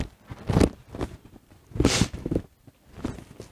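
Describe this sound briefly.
Water thrown by hand over a body lying on a washing table, heard as a few short, irregular splashes and knocks.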